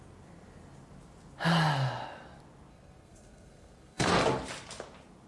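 A short sigh with falling pitch about one and a half seconds in, then one loud rubber-stamp thunk with a brief ring a couple of seconds later.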